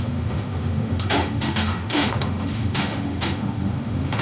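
Kitchen clatter: about five sharp knocks of metal utensils and containers against steel counters, over the steady hum of the extraction.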